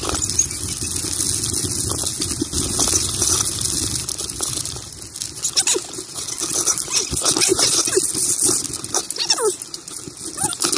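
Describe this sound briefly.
Continuous crunching and crackling of movement over packed snow.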